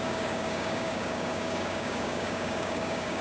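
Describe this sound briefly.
Tractor engine and potato harvester running steadily at work, a continuous loud drone with a steady whine, while the harvester's elevator conveys potatoes into a trailer alongside.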